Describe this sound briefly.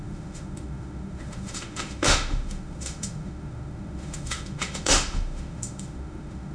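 Trading cards being handled at a desk.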